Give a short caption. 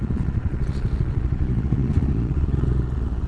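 Motorcycle engine running at low revs with a steady, rapid pulsing as the bike rolls slowly over a dirt lot.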